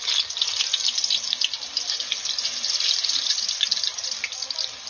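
Urad dal fritters (ras bara) frying in hot oil in a kadai over a low flame: a dense sizzle with many small crackles, easing a little near the end.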